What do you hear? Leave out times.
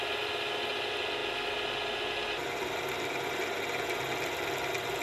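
Milling machine spindle running with a twist drill cutting into a metal block: a steady mechanical whine over the noise of the cut.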